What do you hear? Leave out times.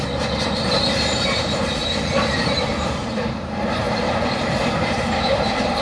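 Shantui crawler bulldozer working under load as it pushes sand: a steady diesel engine with the clank and high squeal of its steel tracks, the squeal swelling and fading several times.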